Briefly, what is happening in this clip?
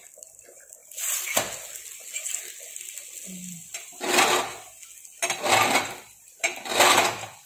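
Metal spatula scraping and knocking against a flat tawa pan as it works under an omelette, in several short bouts.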